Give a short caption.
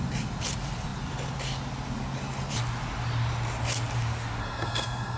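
A thick carbon-steel knife blade (Ka-Bar Becker BK2) shaving thin curls off a stick of split wood to make a feather stick: soft scraping strokes with faint ticks, over a steady low hum.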